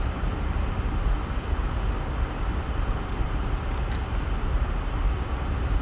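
Stockpot of broth boiling on the stove: a steady bubbling hiss with a low rumble and a few faint ticks.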